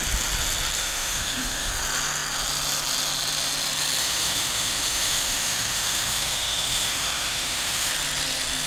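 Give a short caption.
Zip line trolley pulleys running along the steel cable.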